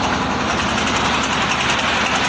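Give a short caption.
The engine of a wooden river passenger boat running steadily under way, with a fast, even chugging.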